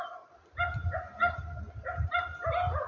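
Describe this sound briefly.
Many short, high-pitched animal yelps and whines, one after another.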